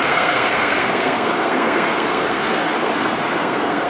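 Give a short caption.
Moscow metro train running at speed, heard from inside the passenger car: a steady loud roar of wheels on rail with the whine of the traction motors.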